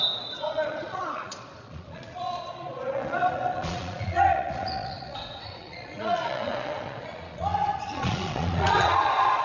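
Volleyball rally in a large, echoing gym: the ball struck several times with sharp smacks, sneakers squeaking on the wooden floor, and players shouting calls. The loudest hits come near the end.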